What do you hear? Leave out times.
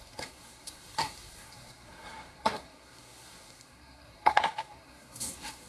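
Scattered knocks and scrapes of a wooden spatula and a glass food container against a frying pan as sticky seasoned dried filefish strips are stirred and scooped.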